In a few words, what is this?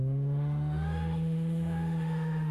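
jet ski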